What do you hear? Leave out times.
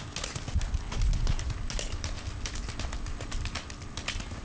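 Hoofbeats of a Tennessee Walking Horse gelding gaiting under a rider on hard dirt and gravel, a quick run of uneven clops.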